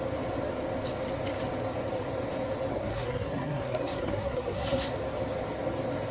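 A steady hum, with a few faint, brief rustles from artificial flower stems being handled and pushed into an arrangement. The clearest rustle comes a little before five seconds in.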